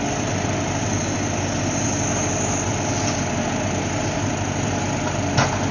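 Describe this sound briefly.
Ponsse Wisent forwarder's diesel engine running steadily while its crane grapple loads pine logs, with scattered wooden knocks as logs strike the load.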